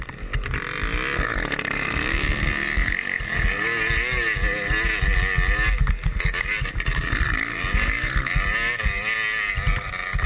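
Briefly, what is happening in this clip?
Motocross bike engine revving up and down while towing on a rope over a snow track. Heavy wind buffets the microphone.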